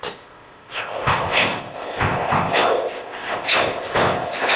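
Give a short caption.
Karate gi snapping with a rapid series of strikes and blocks, with bare feet thudding on the dojo floor.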